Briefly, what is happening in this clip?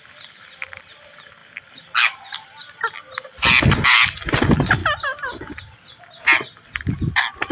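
Rose-ringed parakeets feeding as a flock, giving short sharp squawks and chirps now and then, over a fast high ticking trill that comes and goes.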